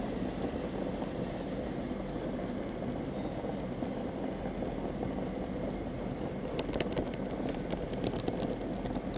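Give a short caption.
HO scale model trolley running along its track, a steady mechanical hum of the small motor and wheels.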